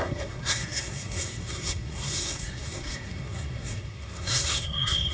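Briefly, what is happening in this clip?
Long-tailed macaque eating soft mango flesh with its mouth against the fruit.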